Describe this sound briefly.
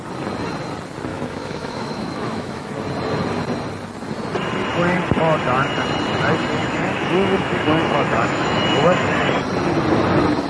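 Military field-radio channel between messages: hiss and static with a faint, garbled voice underneath.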